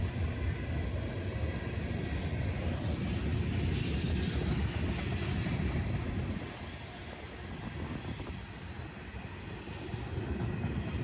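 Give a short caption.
Freight train of tank cars rolling past.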